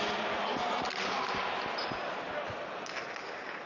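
Jai alai pelota striking the fronton's front wall and floor during a rally: a few sharp, echoing knocks, the sharpest about three and a half seconds in.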